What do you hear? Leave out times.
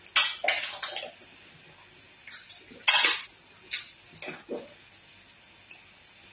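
Close-miked eating sounds: wet, slimy slurps and mouth smacks from eating ogbono soup and fufu by hand, in separate short bursts.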